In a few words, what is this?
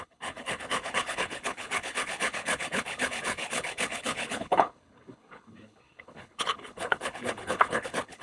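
carving tool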